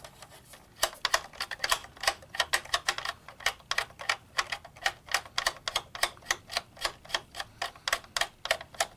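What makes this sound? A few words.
hose reel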